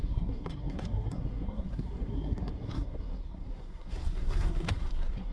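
Car driving on an unpaved gravel road: a steady low rumble of engine and tyres with wind buffeting the microphone at the window. A few sharp knocks and clicks cut through, and it gets louder for about a second near the middle-end.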